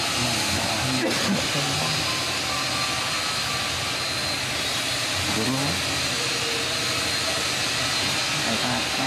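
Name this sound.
background noise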